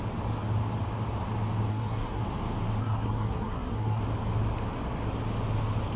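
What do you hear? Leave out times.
Steady urban road-traffic rumble.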